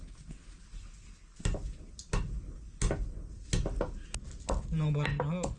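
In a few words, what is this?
knife chopping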